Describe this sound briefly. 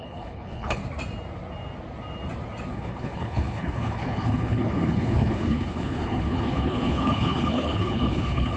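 A faint high beep repeats at an even pace over low background noise.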